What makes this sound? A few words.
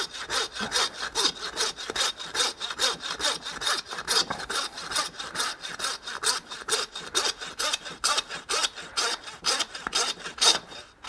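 meat saw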